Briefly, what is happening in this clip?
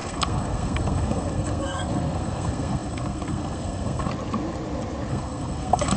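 Water sloshing and lapping against a plastic fishing kayak's hull as a tarpon is held in the water alongside for release.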